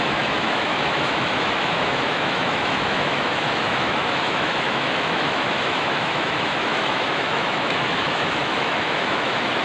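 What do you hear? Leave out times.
Steady rain falling in an even hiss, with no thunder.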